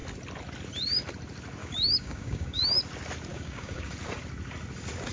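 Three short rising whistled bird calls about a second apart, over wind rumbling on the microphone.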